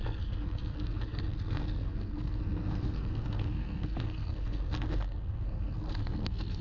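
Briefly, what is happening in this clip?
Wind rumbling on an action camera's microphone at riding speed, with mountain-bike tyres rolling over a gravel track. Scattered clicks and rattles from the bike run through it.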